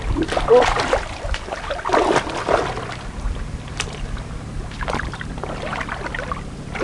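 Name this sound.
wading water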